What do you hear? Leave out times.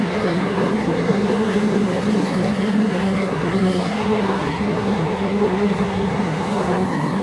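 A pack of dirt-track race cars running at speed around the oval: several engines at once, their pitches rising and falling as the cars go through the turns.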